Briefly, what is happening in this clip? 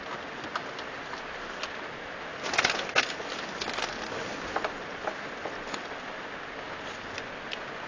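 Steady rain falling on a small van's roof, with scattered clicks and rustles as quilted insulated window shades are handled and pressed into the windows.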